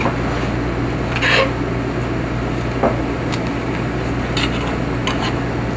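Chef's knife cutting a loin off a whole yellowfin tuna on a plastic cutting board: a few scattered soft taps and scrapes of the blade against the board. A steady low hum runs underneath.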